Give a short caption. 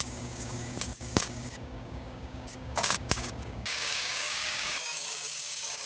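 Welding on sheet-steel body panels: sputtering crackles in short bursts over a steady low hum.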